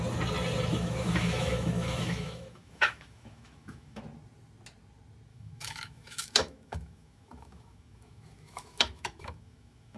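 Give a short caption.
Vintage Speed Queen top-loading automatic washer running.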